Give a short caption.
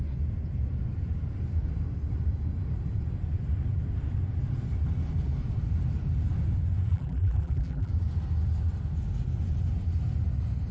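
Double-stack intermodal container train rolling past at close range, the wheels on the rails making a loud, steady low rumble.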